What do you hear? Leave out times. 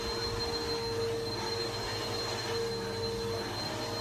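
Bissell PowerForce Helix upright vacuum cleaner running steadily while it is pushed back and forth over a rug, its motor holding a steady whine under the rush of air.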